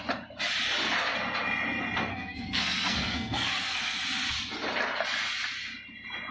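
Automatic 4-cavity PET bottle blowing machine running: loud hissing blasts of high-pressure compressed air, each a second or two long with short breaks between, over a steady low machine hum.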